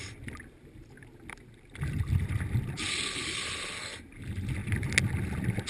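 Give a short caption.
A diver breathing underwater through a diving regulator.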